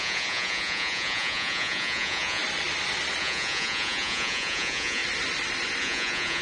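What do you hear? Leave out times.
Band sawmill blade ripping a teak beam lengthwise, a steady machine noise with a high whine held throughout.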